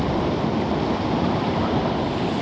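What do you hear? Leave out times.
Sea surf washing and surging over shore rocks, a steady rush of water with wind on the microphone.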